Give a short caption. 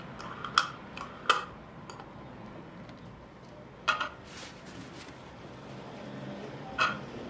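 Metal twist-off lids being screwed tightly onto glass jars: short runs of clicks and scrapes as each lid turns on the jar threads.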